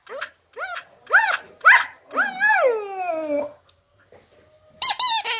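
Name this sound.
dog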